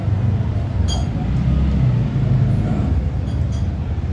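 Spoons and forks clinking on plates and bowls: one sharp ringing clink about a second in and a few lighter clinks later, over a low steady background rumble.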